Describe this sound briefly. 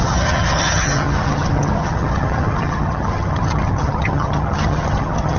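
Eating sounds.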